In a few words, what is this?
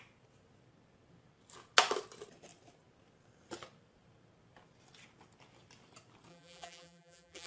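objects on glass table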